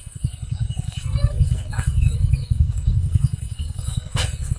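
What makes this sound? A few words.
bird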